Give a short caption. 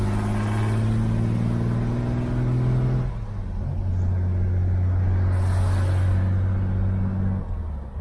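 Chevrolet Opala engine heard from inside the cabin, accelerating and climbing in pitch up through the gears, with the revs dropping at each of four upshifts.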